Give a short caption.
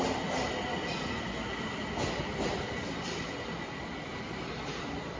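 Osaka Metro 30000 series six-car subway train running into an underground station. Its wheels clack over the rail joints while the motor whine falls slowly in pitch as the train slows.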